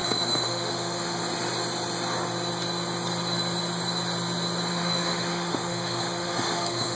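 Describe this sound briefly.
Bedini SSG pulse charger running, giving a steady electrical hum of several tones while it charges a Li-Ion laptop battery.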